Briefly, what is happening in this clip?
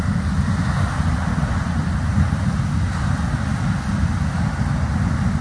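Soda Springs Geyser erupting: a steady rush of the water jet and its falling spray, with a deep rumble underneath.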